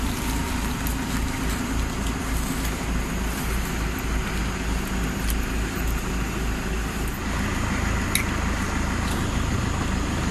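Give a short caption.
A motor vehicle's engine running with a steady low pulsing rumble.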